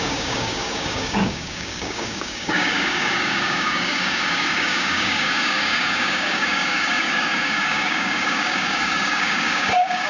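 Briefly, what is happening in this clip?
Steam locomotive standing and hissing steam steadily and loudly.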